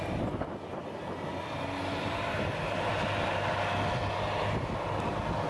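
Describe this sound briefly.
Claas Jaguar 970 self-propelled forage harvester running under load, chopping whole-crop cereal and blowing it into a trailer, together with the tractor pulling the trailer alongside. A steady, loud machine drone with a steady whine over it.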